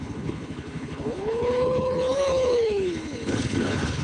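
Small scooter engine running with a fast, even low pulsing. About a second in, a person lets out a long rising-and-falling 'woo' that lasts about two seconds and is the loudest sound.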